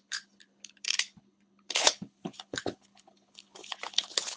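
Clear plastic shrink-wrap being peeled and torn off a Topps Finest trading-card box by hand: a scatter of short crinkles and rips, coming thicker near the end.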